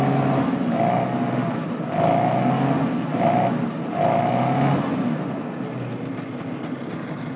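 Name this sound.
snowmobile engine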